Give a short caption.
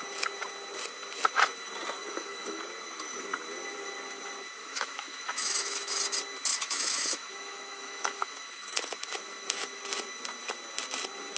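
Stick-welding arc from a small inverter welder, crackling and spitting irregularly as a bead is run on steel.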